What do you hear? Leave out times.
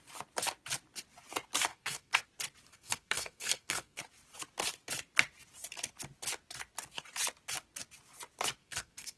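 An oracle card deck shuffled hand to hand.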